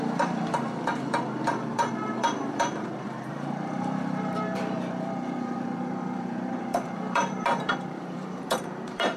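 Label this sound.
knocking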